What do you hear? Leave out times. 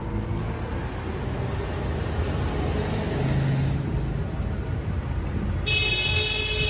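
Armoured military vehicles driving past, engines running.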